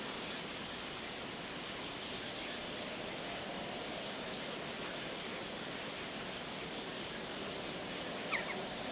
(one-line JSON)
{"title": "Lisburn, Reino Unido - Derriaghy Dawn-04", "date": "2014-06-22 06:32:00", "description": "Field Recordings taken during the sunrising of June the 22nd on a rural area around Derriaghy, Northern Ireland\nZoom H2n on XY", "latitude": "54.55", "longitude": "-6.04", "altitude": "80", "timezone": "Europe/London"}